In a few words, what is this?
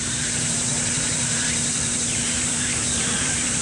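insects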